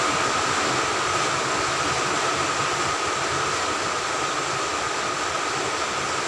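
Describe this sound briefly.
Steady machine noise: an even hiss with a constant high-pitched whine running through it, easing slightly in level.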